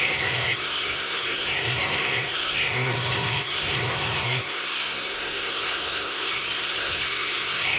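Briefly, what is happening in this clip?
Power tool cutting a throwing-knife blank out of 1/8-inch 1084 steel flat bar: a loud, continuous cutting noise whose pitch wavers as the cut loads the tool.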